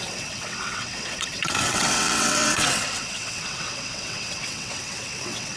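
A boat's electric trolling motor, holding position on GPS anchor, runs briefly: a steady pitched hum of about a second starting about two seconds in, just after a couple of clicks. Steady high insect chirring carries on underneath.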